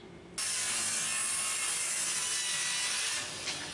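Power saw cutting through wood: a steady, loud cut that starts suddenly about half a second in and stops abruptly after about three seconds.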